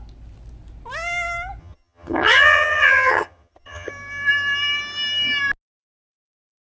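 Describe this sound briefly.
Domestic cats meowing.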